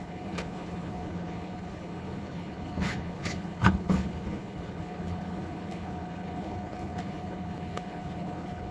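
Besan roti flipped by hand on a hot iron tawa: a few short knocks and a sharp slap or click about three and a half seconds in as it is turned and dropped back onto the griddle, over a steady low background hum.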